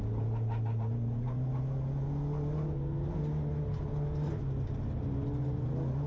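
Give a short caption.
Folk-race car engine heard from inside the cabin, revving up and dropping back again and again as the car accelerates and lifts through the corners, with road noise underneath. The engine is pulling evenly after its spark plugs and ignition coil were changed, injectors cleaned and timing adjusted.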